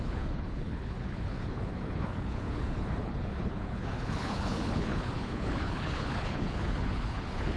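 Gale-force wind buffeting the microphone over rough North Sea waves breaking, with a louder rush of surf about halfway through.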